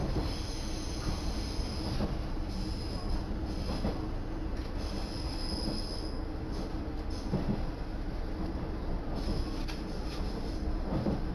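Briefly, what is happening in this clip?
Diesel railcar of the Koumi Line running, heard from inside the cabin: a steady rumble of the wheels on the track and the engine.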